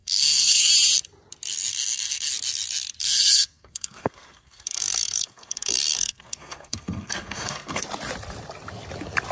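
A fly reel's ratchet chattering in four or five bursts of half a second to a second and a half each, as line runs on and off the reel while a hooked trout is fought. After that come short irregular splashes and clicks as the fish thrashes at the surface beside the landing net.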